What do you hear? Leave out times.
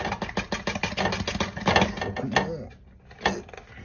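Countertop blender running on mango.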